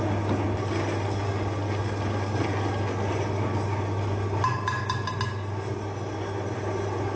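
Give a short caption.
Electric meat grinder motor running steadily with a low hum, its auger turning and pushing ice cream through the plate.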